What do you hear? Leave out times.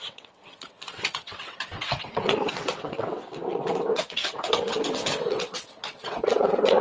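A Presa Canario puppy and a Boston Terrier play-fighting.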